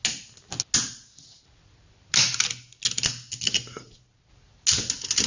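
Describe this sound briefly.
Neodymium magnet balls snapping onto one another, each contact a sharp metallic click. The clicks come in quick irregular clusters separated by short pauses.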